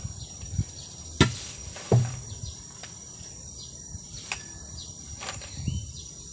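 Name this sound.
chopping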